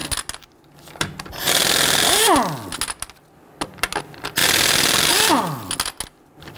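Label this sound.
impact wrench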